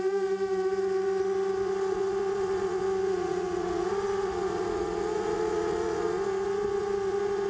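FPV quadcopter's electric motors and propellers whining in steady forward flight, a loud, even high-pitched hum heard from the drone's own camera. The pitch steps up slightly about three and a half seconds in as the throttle changes.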